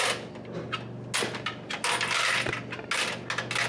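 Coins clinking and sliding in a candy vending machine's coin tray as it is tipped and handled, in about five separate bursts, the longest about two seconds in.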